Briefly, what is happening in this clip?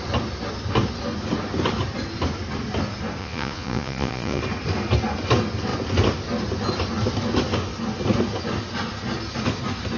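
Sound of a train running on rails, its wheels clicking and knocking irregularly over the track.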